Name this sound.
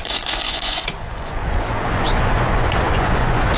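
welder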